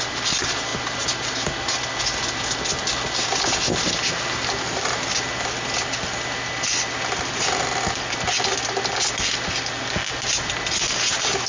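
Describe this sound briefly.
Slightly thick colored drawing paper being folded and pressed into shape by hand: irregular crinkling and rustling with scattered sharp crease clicks.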